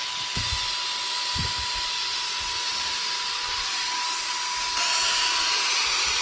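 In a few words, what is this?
paint sprayer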